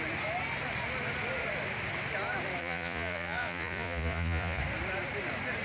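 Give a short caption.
Many people chattering at once over the steady hiss and splash of fountain water.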